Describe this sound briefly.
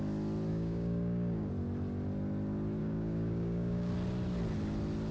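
2020 Ford Mustang GT's 5.0-litre Coyote V8 through a Pypes aftermarket exhaust, heard from inside the cabin under hard acceleration. The engine note holds high and climbs.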